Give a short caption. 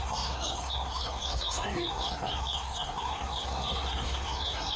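Caged towa towa (chestnut-bellied seed finch) singing, a fast run of short falling whistled notes repeated steadily.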